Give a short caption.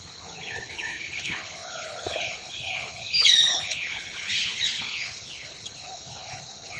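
Birds chirping and calling outdoors.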